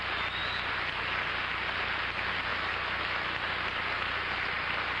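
Studio audience applauding, a dense, steady clapping that greets a famous guest.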